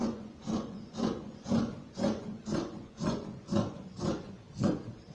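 Fabric scissors snipping through several pinned layers of cloth folded in four, about two cuts a second, roughly a dozen strokes in a steady rhythm.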